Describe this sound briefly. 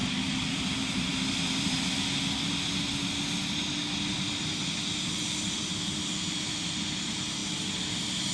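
Airbus H145 helicopter's turboshaft engines starting up.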